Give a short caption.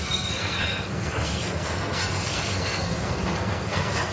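Freight train cars rolling past with a steady low rumble and clanking, over which the steel wheels squeal against the rail.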